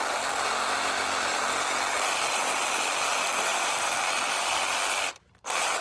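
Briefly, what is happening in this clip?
Hyper Tough 20 V cordless reciprocating saw running and cutting through tree limbs.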